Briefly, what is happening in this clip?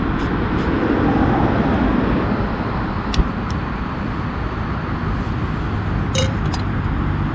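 A gas camping stove's burner runs with a low, steady rumble under a pan.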